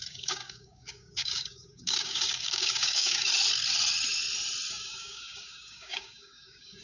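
4-Tec RC car on a speed run: a few short throttle blips, then about one and a half seconds in it launches with a loud high-pitched motor whine and tyre hiss that fades steadily as the car speeds away.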